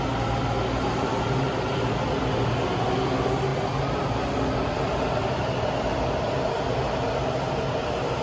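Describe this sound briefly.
Washington Metro train pulling out of an underground station: a steady low hum.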